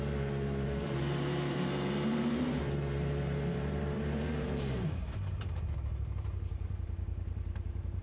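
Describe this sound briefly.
Side-by-side UTV engines running hard on snow.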